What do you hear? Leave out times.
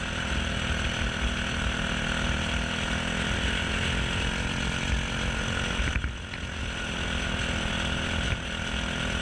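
Single-cylinder four-stroke Briggs & Stratton LO206 kart engine running hard at speed.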